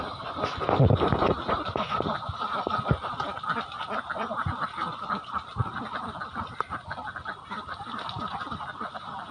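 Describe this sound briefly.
A large flock of domestic ducks quacking continuously, many calls overlapping into a steady chatter.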